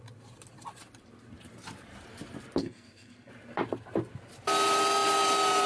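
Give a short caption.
A few light knocks and taps.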